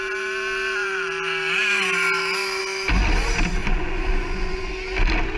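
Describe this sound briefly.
Onboard sound of a brushless 1/10 scale RC short course truck driving over gravel: a motor whine that glides up and down in pitch as it speeds up and slows, over a rumble of tyres and wind.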